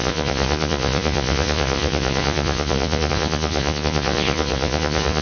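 Sustained automatic rifle fire: a rapid, unbroken string of shots that starts suddenly.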